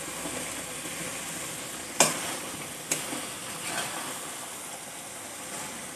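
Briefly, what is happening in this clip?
Small-fish curry sizzling in a metal karahi over a wood fire while a spatula stirs it. The spatula gives a few sharp clacks against the pan.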